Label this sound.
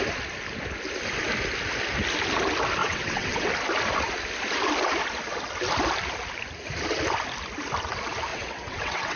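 waves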